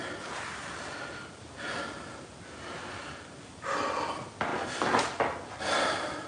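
A man breathing audibly through nose and mouth from the effort of a single-leg balance exercise, about five soft breaths a second or so apart, stronger in the second half, with two light clicks about two-thirds through.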